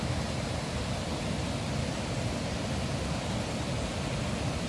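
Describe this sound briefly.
Waterfall water rushing steadily over rock tiers as an unbroken wash of noise.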